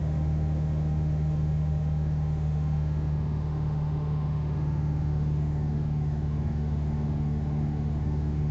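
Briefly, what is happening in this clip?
Piper PA-28 light aircraft's piston engine and propeller droning steadily in cruise flight, heard inside the cabin.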